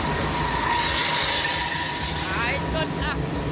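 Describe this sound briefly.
Steady engine, tyre and wind noise of a coach driving at highway speed, heard from inside its cabin.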